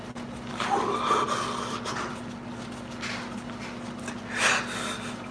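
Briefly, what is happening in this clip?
A man breathing hard through resistance-band reps: four short forceful breaths.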